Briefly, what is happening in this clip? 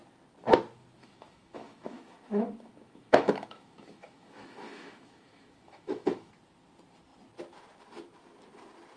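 Plywood combination-lock discs on a laser-cut wooden box being pulled out, turned and pushed back in.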